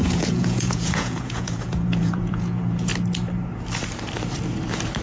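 Irregular light clicks and taps of plastic and metal parts as the DeWalt DWACPRIR copper pipe cutter attachment is fitted and adjusted on an impact driver, over a steady low hum.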